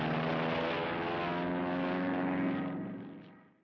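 Drone of a propeller aircraft's piston engines, a steady multi-toned hum that rises a little in pitch about halfway through and fades out over the last second.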